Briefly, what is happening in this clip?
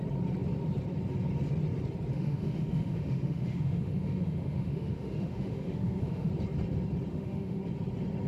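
1934 English Electric boat tram running along street track, heard from aboard the open-sided car: a steady rumble of wheels on rails and motors, with a thin steady whine above it.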